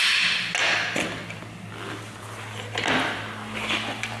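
A new aluminium suspension control arm being handled and fitted onto a front strut assembly: a rustling scrape at the start, then a few sharp metal knocks and clinks as the arm and its bolt are set in place, over a faint steady low hum.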